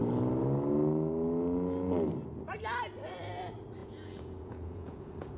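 BMW M4's twin-turbo straight-six accelerating away, its engine note climbing steadily for a couple of seconds and then cutting off suddenly about two seconds in. Short shouts or whoops of voices come at the start and just after the cut-off.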